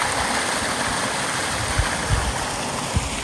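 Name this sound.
running water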